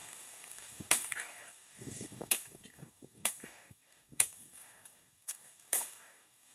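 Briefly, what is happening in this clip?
Old machete hacking through brush and branches: about six sharp chops at uneven intervals, with leaves and twigs rustling between them.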